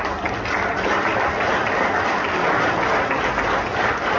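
Audience applauding, many people clapping steadily during a handshake over a framed award certificate.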